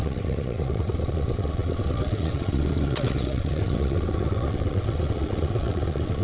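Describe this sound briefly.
Supermoto motorcycle engines idling close by, a loud steady low thrum.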